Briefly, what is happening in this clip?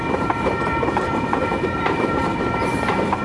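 Freight train of loaded container flat wagons rolling past, wheels clicking over the rail joints. A level-crossing warning bell rings on steadily over it.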